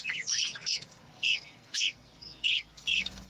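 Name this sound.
budgerigar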